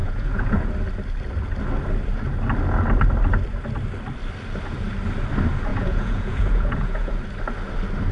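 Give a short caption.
Wind gusting over a deck-mounted camera on a racing sailboat under way, with water rushing and splashing along the hull.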